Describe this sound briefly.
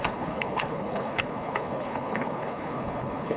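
Steady rushing noise of rain and flash-flood water.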